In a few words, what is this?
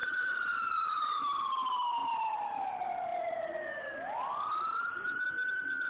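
siren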